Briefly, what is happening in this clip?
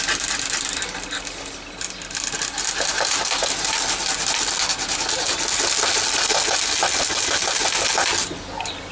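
Wooden edge slicker rubbed briskly back and forth along the edge of a leather pouch, burnishing it.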